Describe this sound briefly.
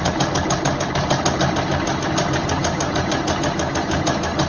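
Small home-built gamma-type Stirling engine running on its methylated-spirit burner: a fast, even mechanical clatter.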